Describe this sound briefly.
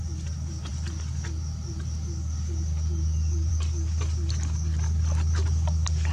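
Wooden chopsticks clicking and scraping against a stainless-steel tray while stirring flour into beaten egg: light, irregular clicks. Under them runs a steady high insect drone and a steady low rumble.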